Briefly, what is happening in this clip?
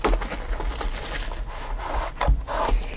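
Plastic shrink wrap being torn and crinkled off a sealed trading card box.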